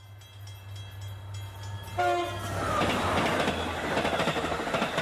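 A train approaches with a low engine rumble that builds, and its horn sounds a short blast about two seconds in. It then passes close and loud, its wheels clattering over the rail joints.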